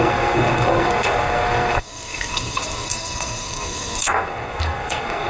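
Handling sounds of wires and a plastic panel indicator lamp: a few faint clicks and taps, with one sharp click about four seconds in.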